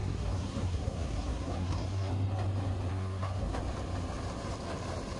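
CNH sugarcane harvester at work, with a tractor running alongside to take the cut cane: a steady, loud, low diesel engine drone.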